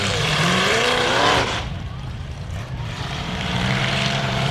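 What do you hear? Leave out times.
Several bonestock demolition derby cars' engines revving hard and easing off again and again over a steady low engine rumble, as the cars drive around and ram one another.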